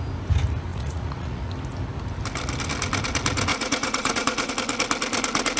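A single thump about half a second in. About two and a half seconds in, a fast, even mechanical rattle, like a small motor running, starts and keeps going.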